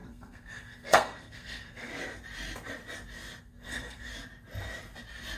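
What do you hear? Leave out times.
A woman breathing hard and gasping from the exertion of dancing.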